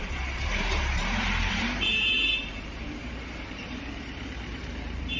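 A bus passing close, its engine giving a heavy low rumble, with a rush of noise in the first two seconds. A vehicle horn sounds twice: a short blast about two seconds in, and a longer one starting near the end.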